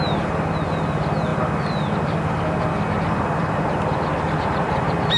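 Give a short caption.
Steady outdoor background rumble with a low hum, with a few faint, short descending bird chirps.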